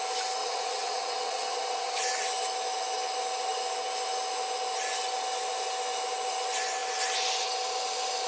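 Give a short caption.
Oxy-fuel cutting torch hissing steadily as it cuts the corners off the steel centre of a tractor wheel rim.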